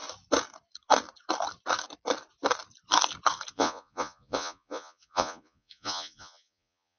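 Close-miked chewing of ice coated in crunchy grains: a steady run of loud crunches, about two to three a second, that stops about a second before the end.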